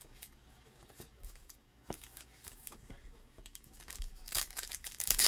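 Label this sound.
pack wrapper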